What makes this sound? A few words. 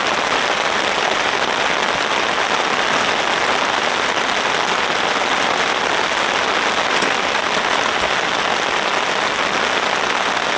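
rain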